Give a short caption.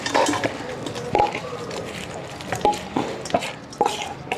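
A steel spoon scrapes and clinks against stainless-steel bowls as spiced raw-mango pieces are scooped and slid from one bowl into another. It comes as a run of short scrapes and metallic clinks, some of them ringing briefly.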